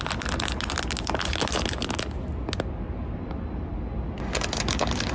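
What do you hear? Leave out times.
Snack packaging crinkling and crackling as it is handled.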